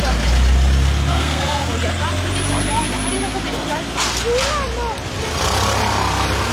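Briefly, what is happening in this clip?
Street traffic noise.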